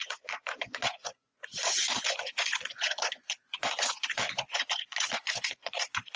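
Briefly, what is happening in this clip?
Typing on a computer keyboard in quick runs of keystrokes, broken by short pauses.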